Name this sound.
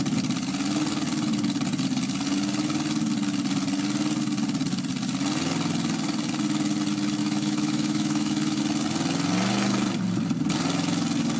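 car engine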